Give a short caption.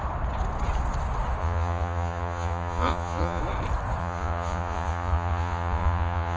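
Dogs running and playing on grass.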